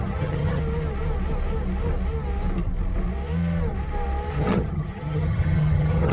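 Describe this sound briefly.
Compact wheel loader's diesel engine running steadily under load while clearing snow.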